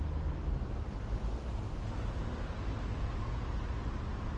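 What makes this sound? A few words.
traffic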